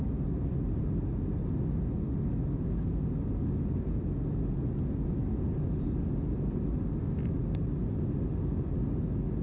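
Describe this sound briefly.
Airbus A320-232 climbing after takeoff, heard from inside the cabin: engines and airflow make a steady, even low rumble. A few faint clicks are scattered through it.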